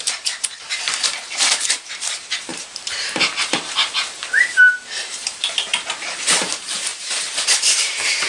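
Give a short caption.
Five-week-old English Bull Terrier puppies making small whimpers and squeaks while being held and stroked, among rustling and little clicks of handling. One short, sharp high squeak stands out late on.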